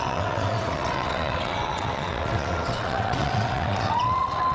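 Indoor volleyball rally on a hardwood gym court: the ball being struck, sneakers squeaking on the floor and players calling out. About three and a half seconds in, a long steady high tone starts and holds as the point ends.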